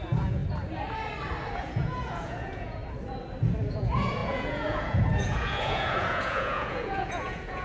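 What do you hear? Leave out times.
Girls' voices calling and chatting, echoing in a gymnasium, with a few scattered thuds of a volleyball bouncing on the hardwood floor between rallies.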